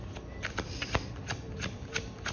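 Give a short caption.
A deck of tarot cards being shuffled by hand.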